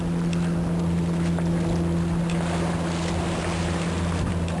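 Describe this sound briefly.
A marine engine running with a steady low hum that holds one pitch throughout, over a noisy background of wind and water with faint scattered clicks.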